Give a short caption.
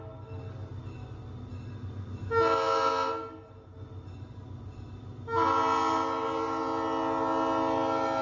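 Diesel locomotive air horn sounding the grade-crossing signal: two long blasts, one short.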